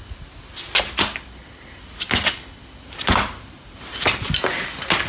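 A Samoyed puppy's claws clicking and tapping on a tiled floor: a few scattered sharp taps, then a quicker run of clicks near the end as it scampers.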